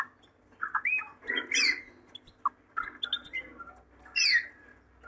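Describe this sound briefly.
Gloster canaries chirping and calling in short, scattered notes.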